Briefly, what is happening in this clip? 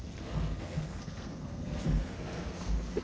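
Wind buffeting the microphone aboard a boat, a steady low rumble with a few short gusts.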